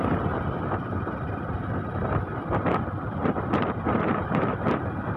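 Wind buffeting the microphone in irregular gusts over the steady rumble of a moving vehicle and its tyres on a rough road.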